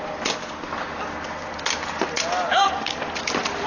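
Takraw ball kicked back and forth over the net in a sepak takraw rally: a series of sharp cracks, about six across the few seconds, some in quick pairs. A short shout comes in the middle.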